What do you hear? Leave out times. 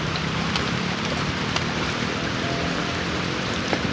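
Steady rain falling on wet concrete and puddles, with many small drop ticks throughout.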